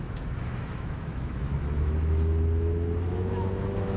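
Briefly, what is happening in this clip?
Street traffic.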